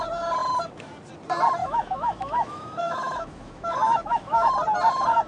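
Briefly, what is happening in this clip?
Flock of Canada geese honking, many birds calling at once in dense overlapping bursts with brief lulls.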